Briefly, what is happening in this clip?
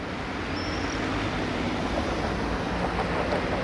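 Street traffic with a low-floor tram and road vehicles passing, a steady rumble with a few brief louder, higher-pitched moments.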